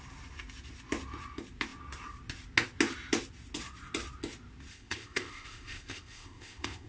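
A badger shaving brush working a lather: faint swishing, then a run of short, sharp brush strokes at roughly two a second, starting about a second in and stopping near the end.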